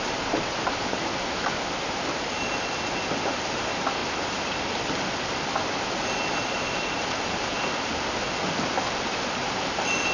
from/behind window, Mladinska, Maribor, Slovenia - rain last night
30 May 2015